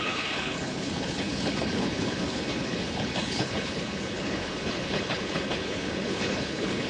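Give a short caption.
Union Pacific freight train passing.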